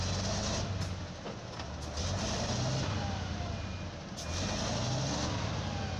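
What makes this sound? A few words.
wood chipper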